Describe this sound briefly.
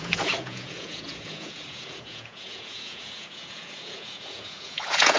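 A small bass hooked on a plastic worm splashing at the surface as it is reeled to the boat.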